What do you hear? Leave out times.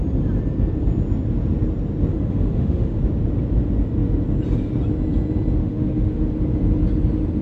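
Airliner jet engines during a landing.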